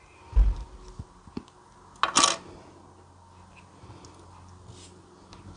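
Handling of a thin metal cutting die and small craft tools: a dull bump under a second in, a few light ticks, then a short sharp metallic clink a little over two seconds in.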